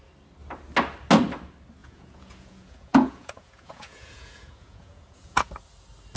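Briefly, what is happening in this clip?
About seven sharp clicks and knocks of plastic and metal parts being handled on a Nissan Murano Z51 front door as the outer door handle is worked loose.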